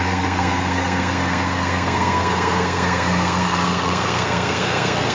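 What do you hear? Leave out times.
IHC 1246 tractor's six-cylinder diesel engine running steadily under load while driving a Claas Rollant 46 round baler in hay.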